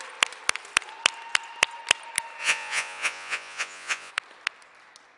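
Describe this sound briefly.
Audience applauding and cheering in a gym.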